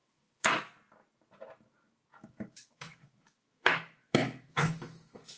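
Sharp clacks and clicks of a small neodymium magnet and metal pieces being handled and knocked against a desk and disc: one loud clack about half a second in, lighter clicks after it, then four loud clacks in quick succession near the end.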